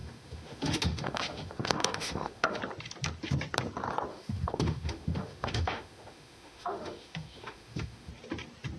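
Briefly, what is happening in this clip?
A fox and a cat play-fighting on a wooden box: paws scrabbling and bodies knocking against the boards in an uneven run of thumps and scuffles.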